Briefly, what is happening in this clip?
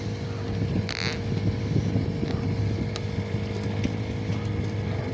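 A small engine running steadily on a fishing boat, a constant hum.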